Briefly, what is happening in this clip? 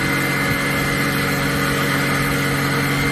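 A small DC motor drives a steel flywheel and a coupled DC motor working as an unloaded generator, running steadily as the flywheel gains speed. There is a low hum and a high whine, and both creep slowly up in pitch.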